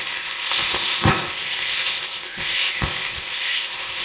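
Potatoes frying in olive oil in a frying pan on high heat, sizzling steadily as a metal potato masher crushes them. There is a sharp knock of the masher against the pan about a second in and another near the end.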